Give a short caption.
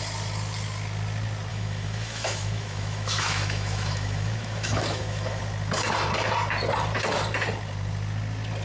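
New Holland mini excavator's diesel engine running steadily while its bucket works a beaver dam of sticks and mud. Repeated loud knocks and cracks of the bucket and branches come in clusters, with stream water running over the dam.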